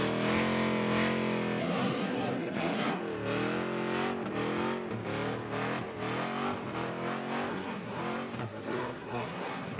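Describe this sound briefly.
Engine-swapped Nissan 350Z drift car running at high revs during a burnout, its pitch wavering up and down as the rear tyres spin.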